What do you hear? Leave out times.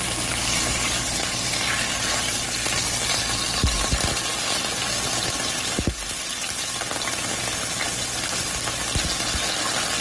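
Cooking oil heating in an enamelled pan.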